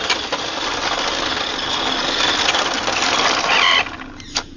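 Remote-control Bugatti toy car driving on rough concrete: a steady running sound from its motor and wheels, which drops away about four seconds in.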